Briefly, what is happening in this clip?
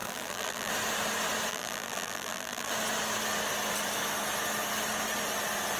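Engine of a truck-mounted tree-service crane running steadily while it holds a hanging section of trunk.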